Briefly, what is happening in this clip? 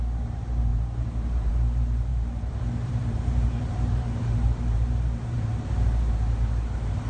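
Steady drone of a B-29 Superfortress's four Wright R-3350 radial engines heard from inside the glazed nose on final approach: a loud low hum with a few held tones.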